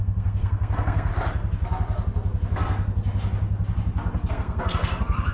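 Farm bike's engine idling with a steady, evenly pulsing beat, and a few short, higher-pitched bursts over it.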